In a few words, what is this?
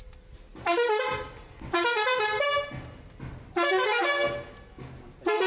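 air horn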